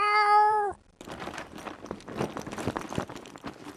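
A cat meowing once, a long steady meow that ends about a second in. It is followed by a dense crackling, rustling noise that cuts off suddenly near the end.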